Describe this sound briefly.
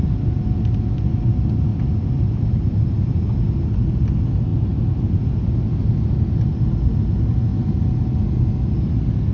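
Steady low roar of a Boeing 777-300ER's GE90 engines and rushing air, heard inside the cabin during the climb after takeoff.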